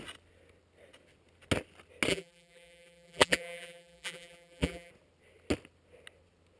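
Skis and poles knocking as a skier shuffles through deep, heavy snow: about six sharp clicks and knocks at irregular intervals, starting about one and a half seconds in, over a faint crunch of snow.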